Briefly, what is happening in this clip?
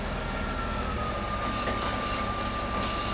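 Multiple tie tamper working on the track: its engine runs with a steady drone.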